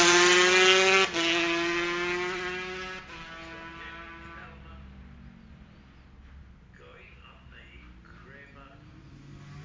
the steve henshaw gold cup 2022 ... lightweight practice ... dpa 4060s clipped to bag to zoom h5 ...
Scarborough, UK, 16 September 2022